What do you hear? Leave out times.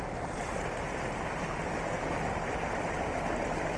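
Water spilling over a small concrete weir into a pool: a steady, even rush of falling water.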